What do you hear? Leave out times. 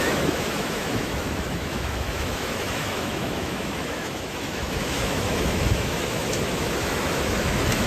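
Small waves breaking and washing up a sandy beach, a steady rushing surf, with some wind rumbling on the microphone.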